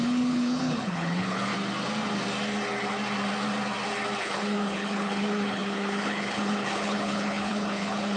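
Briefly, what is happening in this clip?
Street diesel pickup truck's engine at full throttle pulling a weight sled.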